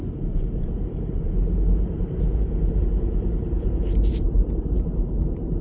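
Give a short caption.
Car driving slowly, heard from inside the cabin: a steady low rumble of engine and tyres on the road, with a few light clicks.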